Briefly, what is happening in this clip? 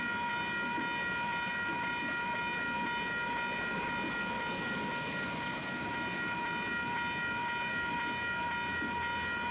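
Freight train of refrigerated boxcars rolling past, wheels rumbling and clicking on the rails, over a steady high-pitched ringing made of several tones held throughout.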